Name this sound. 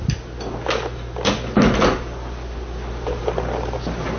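footsteps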